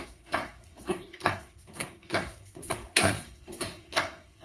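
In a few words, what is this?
paintbrush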